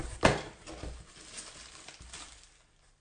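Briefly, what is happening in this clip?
Cardboard box and plastic packaging being handled and rustled during unpacking.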